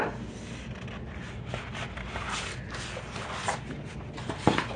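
Sheets of patterned scrapbook paper rustling and sliding as they are handled and turned over, with a few sharper swishes as sheets are lifted and laid down.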